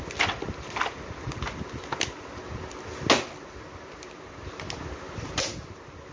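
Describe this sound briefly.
Picture-book pages being flipped and books shifted in a cardboard box: a string of short paper flicks and knocks.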